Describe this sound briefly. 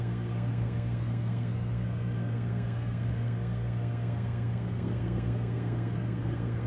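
Steady electric machinery hum from a Biesse CNC router's panel loading station: a loud low drone with fainter steady tones above it and no change in pitch or level.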